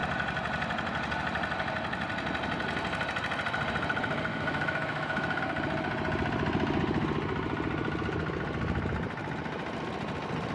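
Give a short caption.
Single-cylinder diesel engine of a two-wheel power tiller chugging steadily as it hauls a loaded trailer through deep mud.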